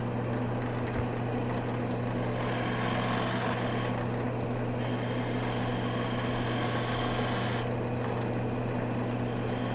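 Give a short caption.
Wood lathe motor running steadily while a turning chisel cuts the spinning finial, shaping its ball.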